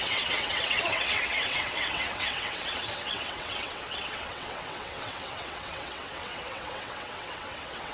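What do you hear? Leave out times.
Birds chirping in fast, continuous runs of quick repeated notes over a steady background hiss.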